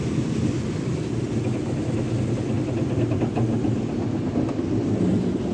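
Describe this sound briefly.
Sonny's car wash tunnel heard from inside a vehicle's cab: a steady rumble of water spray and wash machinery as foam coats the windshield, slowly growing louder.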